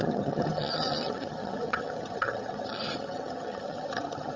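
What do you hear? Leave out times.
Scuba diver breathing through a regulator underwater.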